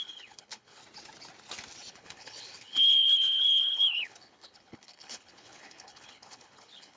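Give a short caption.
Racing pigeons in a wire-mesh loft: wings flapping, with scuffling and clicking on the mesh throughout. Two long, steady high whistles.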